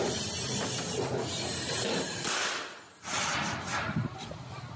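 Heavy steel sections and plates clanking as they are handled and set down: a sharp metal knock at the start and a louder ringing clank about two and a half seconds in, then a few lighter knocks.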